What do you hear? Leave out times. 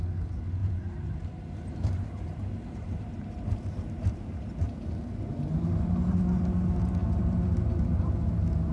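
Cabin noise of a Boeing 737-800 taxiing after landing: a loud, steady low rumble from its CFM56 engines and rolling wheels.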